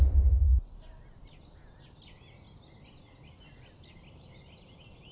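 A deep rumble cuts off abruptly about half a second in, leaving faint chirping of small songbirds, rapid short notes over quiet room tone.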